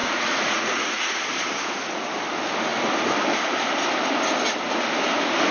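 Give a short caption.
Freight train of ethanol tank cars rolling past, steel wheels clicking over rail joints, with some high-pitched wheel squeal.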